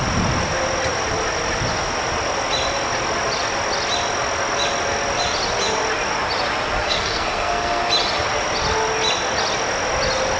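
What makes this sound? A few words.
insect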